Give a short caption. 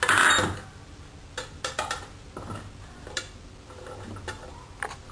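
Chopped vegetables tipped and scraped off a ceramic plate into a plastic bowl.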